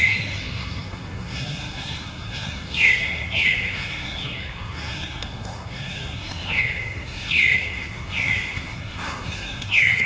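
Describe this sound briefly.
High-pitched animal calls: many short notes, each sliding quickly down in pitch, repeated irregularly and sometimes overlapping, over a steady low background hum.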